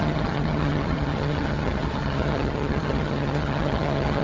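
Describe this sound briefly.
Steady rain pattering on an X-wing's cockpit canopy, heard from inside, over a constant low rumble.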